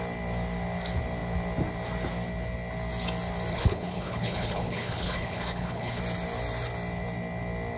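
Steady low mechanical hum with the rustle of a nylon puffer coat being put on a toddler; two sharp clicks about three and a half and six seconds in.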